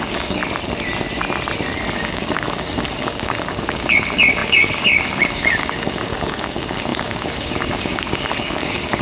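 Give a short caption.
Water from a thin hose off a mini water pump trickling and splashing onto a muddy toy motorcycle and wet sand, a steady patter of small drips.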